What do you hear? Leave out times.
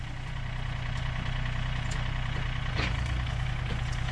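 A John Deere compact tractor's three-cylinder diesel engine runs steadily while the loader works to pull small trees out with a chain on the bucket hooks. Several sharp knocks or snaps stand out over it.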